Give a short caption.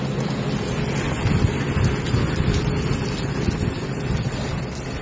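Heavy rain pouring down in a steady rush, with a low rumble of wind on the microphone.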